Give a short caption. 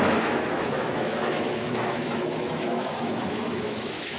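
Heavy rain hissing steadily.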